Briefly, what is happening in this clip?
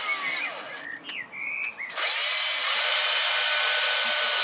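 Cordless drill driving screws through timber battens into a shelf frame.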